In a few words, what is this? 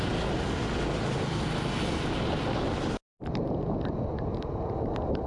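wind noise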